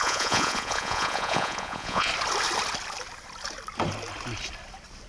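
Shallow water sloshing and splashing as someone moves through it, with two sharp knocks, a loud one a little over one and a half seconds in and another about three and a half seconds in.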